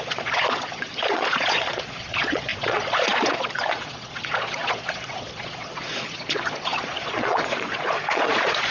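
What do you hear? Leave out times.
Water splashing and sloshing in irregular bursts, several separate surges over a faint steady background.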